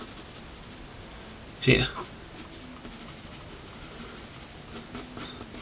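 Pencil shading on paper: a faint, steady scratching of the lead in small strokes as the propeller spinner is shaded in.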